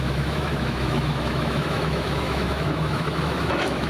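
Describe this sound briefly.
Light dump truck's diesel engine running steadily at low speed as it drives slowly past, with the low engine note continuous.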